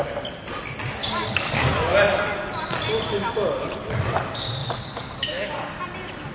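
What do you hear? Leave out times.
Feet thudding and court shoes squeaking on a sports hall floor during badminton footwork, with indistinct voices, all echoing in a large hall.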